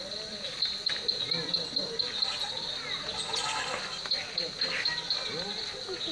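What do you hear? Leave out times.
Crickets chirping steadily in a high, pulsing trill.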